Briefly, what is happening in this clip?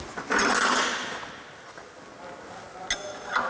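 Metal tools and parts being handled at an engine block.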